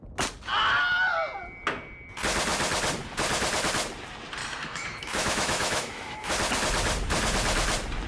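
Machine gun firing in several long bursts of about a second each, with short pauses between them, after a single sharp crack about half a second in.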